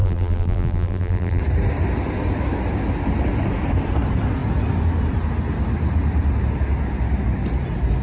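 Street traffic noise: a steady low rumble of passing vehicles that swells for a moment about one and a half seconds in.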